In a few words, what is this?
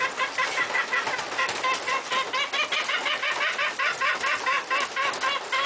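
animal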